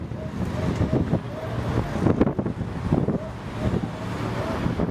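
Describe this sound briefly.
Busy waterfront street ambience: road traffic and a crowd's voices, with wind buffeting the microphone.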